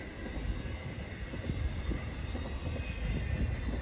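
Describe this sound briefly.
Double-stack intermodal freight train rolling past close by, steel wheels rumbling on the rails with a faint high wheel squeal running through it.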